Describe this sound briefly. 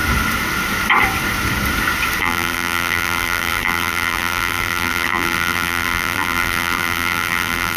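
Light summer rain falling steadily, with scattered sharp taps of drops striking a surface close to the microphone.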